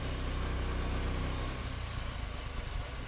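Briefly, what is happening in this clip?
Portable band sawmill's small gasoline engine running steadily while the band blade saws lengthwise through a log, with a high hiss from the cut.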